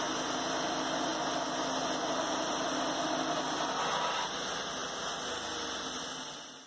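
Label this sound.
sawmill engine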